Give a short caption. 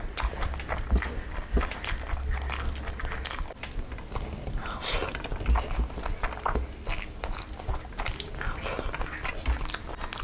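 Close-miked chewing and lip smacking of a mouthful of rice and butter chicken, with wet squelches of fingers working rice into the gravy on the plate. The chewing is a dense, irregular run of small wet clicks.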